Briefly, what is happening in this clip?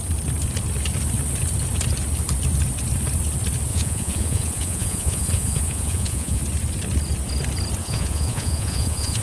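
Night insects: a steady high-pitched drone.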